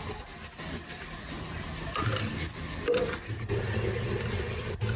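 Food frying quietly in a pan over a wood fire, with light rustling of handled plastic and two sharp clicks, about one and a half and two and a half seconds in.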